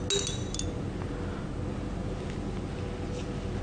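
Glass pipette tip tapped against the inside of a glass conical flask: a few light clinks in the first second, and one more faint clink near the end.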